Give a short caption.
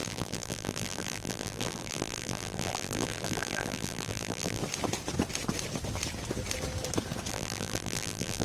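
Footfalls of many runners passing close by on a dirt trail.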